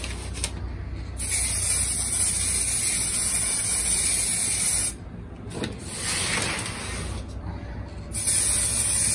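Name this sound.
spray can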